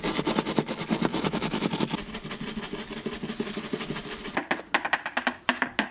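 Wire brush scrubbing fast over a ground-out patch of fibreglass boat hull, a dense scratchy rasp of quick strokes. Near the end it gives way to a run of sharp, evenly spaced ticks, about four a second.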